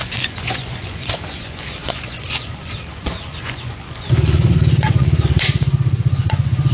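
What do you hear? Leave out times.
Coconut husk being torn off by hand with crackling fibres.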